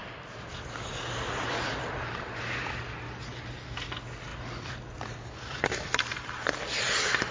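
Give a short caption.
Hockey skate blades scraping and carving on ice in repeated swells.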